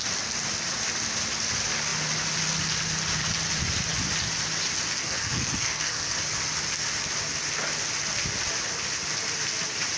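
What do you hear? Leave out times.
Heavy rain falling steadily, a dense even hiss of rain on the ground. A few short low thumps break through it here and there.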